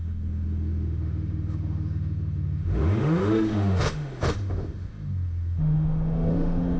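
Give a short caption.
BMW 335i's N54 twin-turbo straight-six running at idle, with its vacuum lines freshly replaced to cure a rough idle; the owner judges it smoother.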